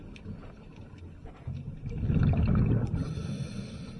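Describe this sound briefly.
Scuba diver breathing underwater through a regulator.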